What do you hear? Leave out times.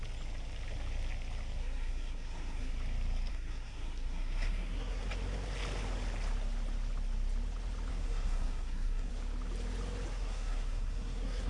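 Pickup truck engine running while driving off-road, its pitch rising and falling with the throttle over a heavy low rumble, with a few sharp knocks from the truck working over rough ground.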